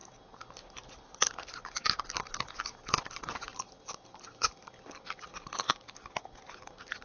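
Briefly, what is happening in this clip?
Corgi chewing and biting raw meat: irregular wet chews and crunches, with sharp clicks coming in clusters, over a faint steady hum.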